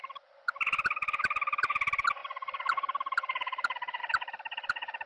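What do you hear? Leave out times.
Bird-trapping lure recording of the common emerald dove: a fast, buzzy trilling call, its pitch sagging slightly in each run.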